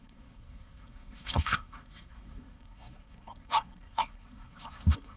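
Paintbrush working on paper: faint scratchy dabs and strokes, with a few short taps and one sharper knock about one and a half seconds in.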